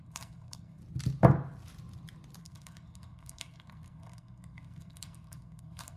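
Foil trading-card pack crinkling and tearing as it is cut with scissors and pulled open by hand, a run of small crackles and clicks, with one loud knock a little under one and a half seconds in.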